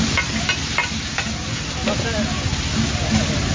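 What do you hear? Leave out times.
Meat with onions and chillies sizzling on a large flat metal griddle while two metal spatulas stir and scrape it.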